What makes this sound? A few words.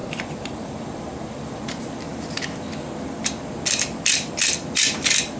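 toy dial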